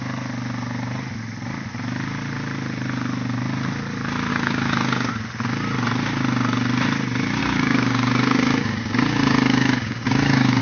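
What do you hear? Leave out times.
Yamaha Serow 225's single-cylinder four-stroke engine pulling up a steep off-road climb, its pitch rising and falling as the throttle works, with sharp knocks and rattles from the rough trail.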